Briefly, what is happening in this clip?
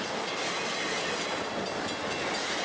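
Cars of a long intermodal freight train rolling past at close range: a steady loud rumble and rattle of steel wheels on the rails, with repeated clicks as the wheels pass over the rail joints.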